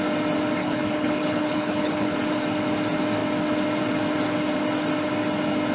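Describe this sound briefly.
Hot air rework station blowing steadily, a constant hiss with an even low hum, as it reflows a replacement Tristar 1612A1 charging IC onto an iPad mini 5 logic board.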